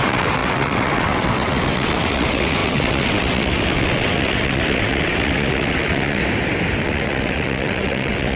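Rushing water of a rain-swollen, muddy stream: a steady rushing that grows slightly softer toward the end.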